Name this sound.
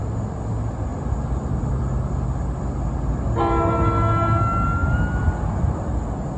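train horn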